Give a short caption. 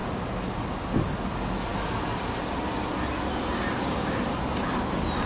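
Steady low background hum and noise, with a few faint clicks.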